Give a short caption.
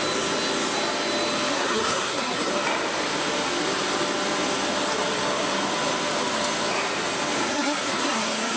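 2001 Soraluce SLP 8000 CNC bed milling machine running under power as its milling head travels along its axis: a steady mechanical hiss and hum with a few faint high, steady whines.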